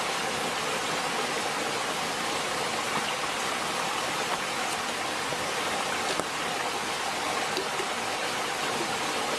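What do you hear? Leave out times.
Steady rushing of flowing water, like a nearby forest stream, with a few faint knocks of handling.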